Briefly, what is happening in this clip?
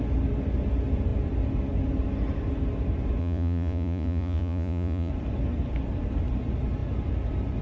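Steady low rumble of a moving vehicle.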